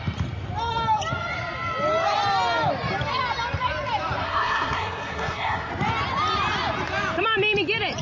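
Players' sneakers running on a hardwood basketball court and a basketball bouncing, under the steady voices and calls of spectators.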